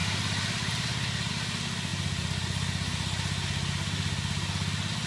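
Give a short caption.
Petrol-engined walk-behind power float running steadily, its float pan going over the fresh concrete slab to knock down ridges and bumps before polishing.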